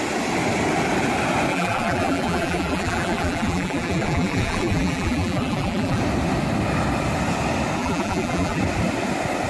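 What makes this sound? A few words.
ocean waves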